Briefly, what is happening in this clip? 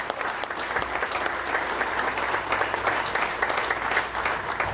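An audience applauding steadily, many hands clapping at once.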